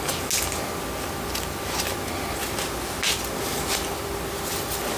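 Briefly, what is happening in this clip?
Lizard Skins DSP polymer handlebar tape being unrolled and wrapped around a road bike's drop bar: crinkling rustle of the tape, with about six sharp clicks and snaps as it is handled and pulled.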